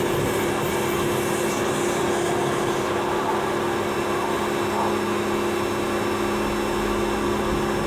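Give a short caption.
Steady mechanical hum with two constant low tones over an even wash of noise.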